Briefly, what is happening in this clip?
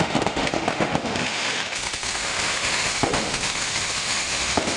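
A string of firecrackers bursting in a long, rapid, continuous crackle.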